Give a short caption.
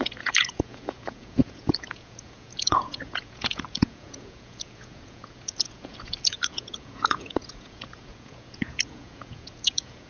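Close-miked chewing of fresh, juicy cherries.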